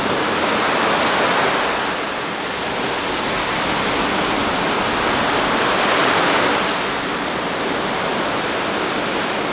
Soundscapes > Nature
Mediterranean sea waves crashing onto shore
Mediterranean sea waves crashing onto the shore.
crashing, shore, waves